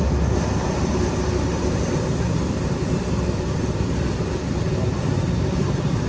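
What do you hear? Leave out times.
Steady background rumble and hiss.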